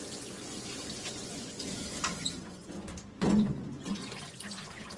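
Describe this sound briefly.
Kitchen tap running into a metal sink while hands work under the stream.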